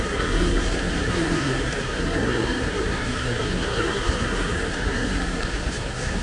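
A motor vehicle's engine running close by: a steady hum over a low rumble, swelling briefly about half a second in.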